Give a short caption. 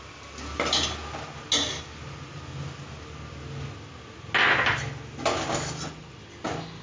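Metal spoon scraping and clinking against a stainless steel bowl while cooked rice is stirred, in a series of short, irregular strokes.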